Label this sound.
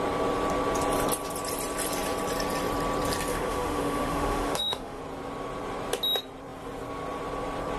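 pouring water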